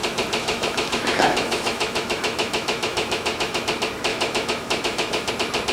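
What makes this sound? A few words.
ticking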